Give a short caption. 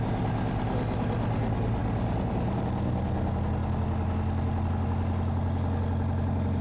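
Vehicle engine running at low speed, heard from inside the cabin as it moves slowly.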